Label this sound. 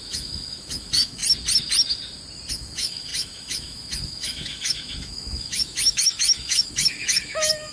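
bird chick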